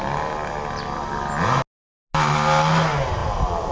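Chainsaw engine revving: the pitch climbs toward the middle, then the sound cuts out completely for about half a second. It comes back high and falls away near the end as the saw drops back.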